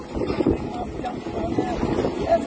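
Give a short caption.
Wind and water rushing past a sailing yacht under way, with wind buffeting the microphone and indistinct voices.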